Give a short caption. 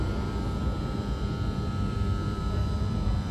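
Steady rumbling hum of an underground metro station platform, with a few steady tones on top and no rise or fall in loudness.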